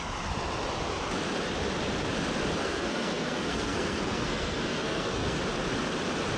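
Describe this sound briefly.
Water pouring over a low concrete weir: a steady rush of whitewater, with wind buffeting the microphone.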